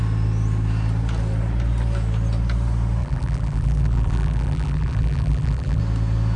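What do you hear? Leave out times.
Mini digger's diesel engine running steadily under working load.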